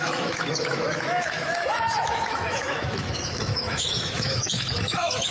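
Basketball game sounds on a hardwood court: the ball bouncing as it is dribbled up the floor, with scattered short knocks from play and voices on the court.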